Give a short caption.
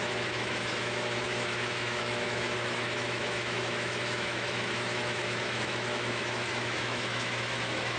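Large saltwater aquarium's pumps and filtration running: a steady rush of moving water over a constant low motor hum.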